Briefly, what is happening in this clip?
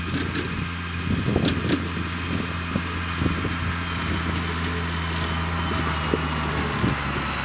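Tractor diesel engine running under load while a tractor-drawn corn-stalk chopper shreds stalks with a crackling rattle.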